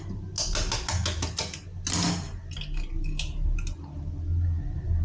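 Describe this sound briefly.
Light clicking taps of a knife blade against an eggshell to crack it.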